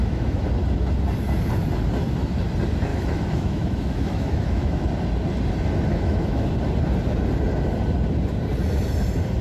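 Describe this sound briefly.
Norfolk Southern freight train rolling past: a steady rumble of covered hoppers and tank cars on the rails.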